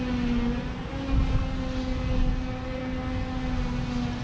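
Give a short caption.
Forage harvester and tractors running at work chopping grass.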